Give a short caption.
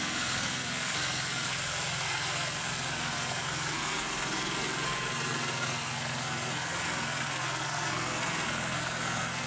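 Single-cylinder diesel engines of two walk-behind hand tractors running steadily under load while pulling through a muddy paddy, their note shifting a little.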